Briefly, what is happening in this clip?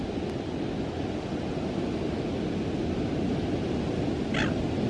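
Steady surf washing on a beach with wind buffeting the microphone.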